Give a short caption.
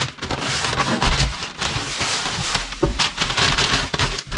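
Brown kraft masking paper rustling and crinkling as it is handled, with blue painter's tape pulled off its roll and pressed down in short, irregular crackles and rips.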